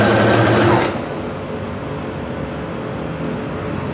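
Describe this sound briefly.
Electric sewing machine running steadily as it stitches a hem along a folded fabric edge.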